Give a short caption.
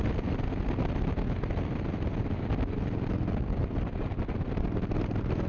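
Harley-Davidson Sportster's air-cooled V-twin engine running steadily at cruising speed, heard from the rider's seat with wind rushing over the microphone. The engine's pitch shifts a little a few times as the throttle changes.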